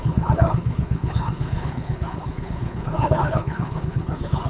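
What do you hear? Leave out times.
Motorcycle engine idling close by, a steady rapid low pulse, with people talking over it.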